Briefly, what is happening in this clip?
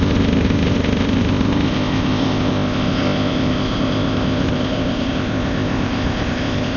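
Wheel Horse 310-8 garden tractor's engine running steadily with its front-mounted snowblower clearing heavy, dense snow. The engine pitch dips and recovers now and then as the blower takes on more snow.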